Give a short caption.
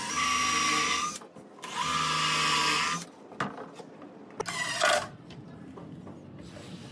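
Mitre saw blade spinning down.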